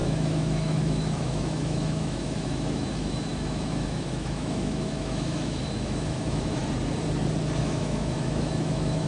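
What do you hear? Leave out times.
Automatic carpet washing machine running: a steady low mechanical hum with a faint high-pitched whine above it.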